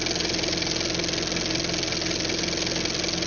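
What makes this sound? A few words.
motorcycle engine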